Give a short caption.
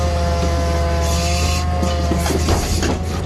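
Grapple truck's engine running steadily under load, with a hydraulic whine that bends up and down in pitch as the boom and rotating grapple work.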